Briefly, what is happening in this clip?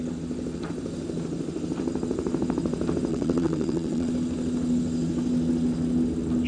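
A massed rock band holding a steady low chord that swells in loudness.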